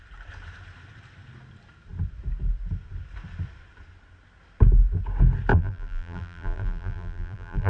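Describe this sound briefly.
Sea kayak being paddled through a sea cave.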